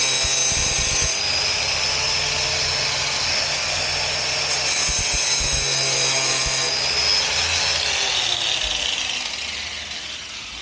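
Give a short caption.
Angle grinder running steadily with a high whine as it grinds a wheel's mudguard piece.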